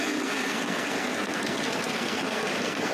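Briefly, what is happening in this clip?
OO gauge model trains running on the layout: small electric motors whirring and wheels clicking over the rail joints.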